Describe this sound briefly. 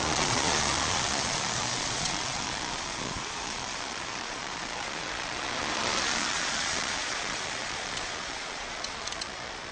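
Road traffic on the bridge's roadway alongside: a continuous rush of cars and trucks that swells each time a vehicle passes, with the low engine hum of heavy vehicles a couple of times.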